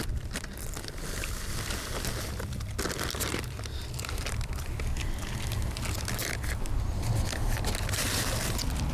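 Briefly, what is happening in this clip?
Soil scooped with a plastic hand scoop and poured into a black plastic nursery bag, with gritty scraping and the bag's plastic crinkling, in irregular bursts over a steady low rumble.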